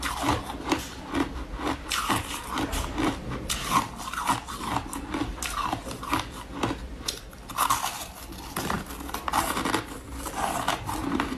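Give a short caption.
Chewing and crunching of packed white snow ice, a steady run of short crunches.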